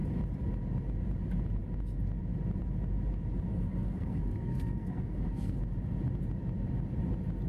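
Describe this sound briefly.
Cabin noise of an Airbus A320 airliner in flight, heard from a seat behind the wing: a loud, steady rumble of the jet engines and airflow. A faint whine rides on top and slowly drops a little in pitch while the aircraft descends towards landing.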